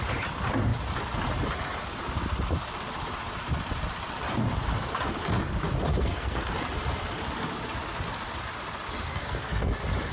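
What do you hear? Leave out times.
Peterbilt garbage truck running while its automated side-loader arm lifts and tips wheeled garbage carts over the hopper.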